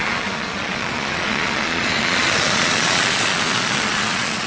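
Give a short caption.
Boeing 777-300ER's GE90 turbofan engines at taxi power.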